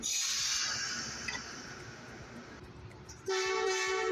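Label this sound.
locomotive horn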